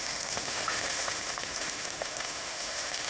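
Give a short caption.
Oil sizzling and frying in an aluminium kadai, stirred with a metal slotted ladle that gives scattered clicks against the pan.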